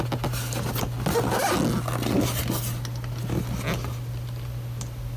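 A cardboard toy box being handled and turned over in the hands, its card rubbing and scraping. The scraping is loudest for about a second and a half, starting about a second in, with a few light taps after it.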